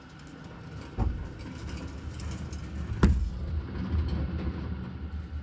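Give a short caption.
Forklift working close by, heard from inside a truck cab: its engine grows louder as it carries a load past, with about five sharp knocks and bangs as the load is handled.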